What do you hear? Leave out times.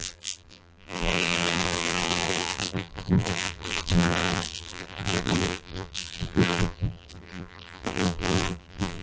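Cardboard box being torn open by hand: flaps and packing tape ripping, and cardboard scraping and rustling in irregular bursts.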